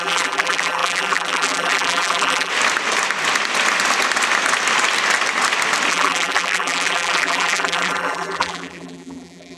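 Theatre audience applauding steadily, then dying away quickly about eight and a half seconds in.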